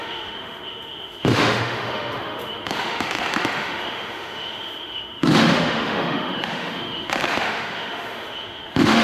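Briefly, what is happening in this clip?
Jinsheng 100-shot 1.3G gold waterfall fireworks cake firing.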